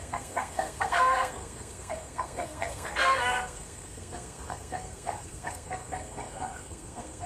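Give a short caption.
An animal calling over and over.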